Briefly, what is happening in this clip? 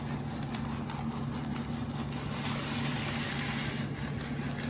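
N-gauge model of a Hakone Tozan Railway Moha 1 electric car running round a very tight loop of super-mini-curve track.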